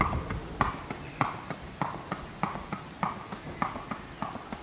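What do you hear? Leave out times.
Hooves of a ridden horse clip-clopping on a paved road in a steady rhythm.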